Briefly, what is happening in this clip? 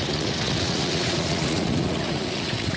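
Small boat under way, its engine running steadily while water rushes and splashes along the hull and wind buffets the microphone.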